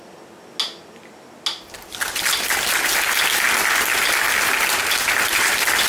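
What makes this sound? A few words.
applause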